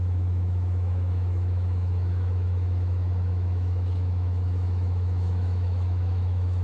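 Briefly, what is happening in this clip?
MBTA commuter rail train standing at the platform, its diesel locomotive idling with a loud, steady low drone.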